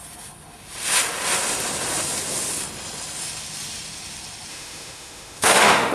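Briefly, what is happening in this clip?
A lit firecracker.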